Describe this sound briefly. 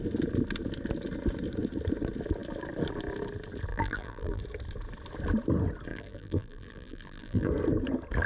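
Muffled water movement heard through an underwater camera's housing: a continuous low rushing and gurgling.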